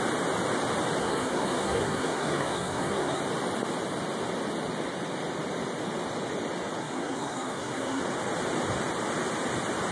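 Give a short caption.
Storm wind rushing steadily through the leaves of tall trees, a constant heavy hiss that swells a little, with a couple of faint knocks.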